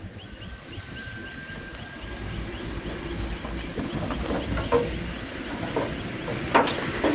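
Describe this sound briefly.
Small open boat on a river.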